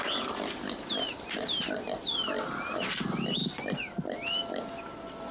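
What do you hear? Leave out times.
Farmyard animal sounds: a run of short, high falling chirps and scattered clicks.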